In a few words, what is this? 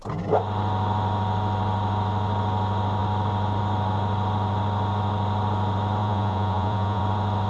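lathe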